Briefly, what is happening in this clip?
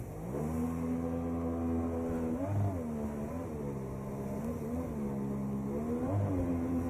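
Outboard motor on an inflatable boat, revved up and down several times as it drives the boat up through a river rapid.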